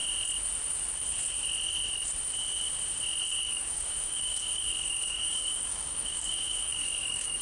Ellend, Hangfarm, Magyarország - Crickets of the nightfall
High-pitched crickets over mass of crickets sound in a small forest. One can listen to them only on the end of the day.
Dél-Dunántúl, Dunántúl, Magyarország, 6 September 2019